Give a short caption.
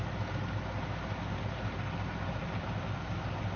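Homemade magnet-driven crankshaft machine running, powered by a small 12 V DC electric motor: a steady mechanical whir and hum from the motor and spinning flywheels and crankshafts.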